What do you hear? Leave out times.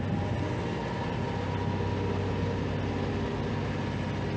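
Komatsu WA500-6 wheel loader's six-cylinder turbo diesel engine running loud and steady, its pitch shifting as the revs change.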